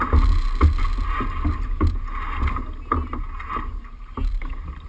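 Wind and water noise rumbling on the microphone of a camera mounted on a small sailboat's deck, with irregular knocks and thuds as crew move about on the deck.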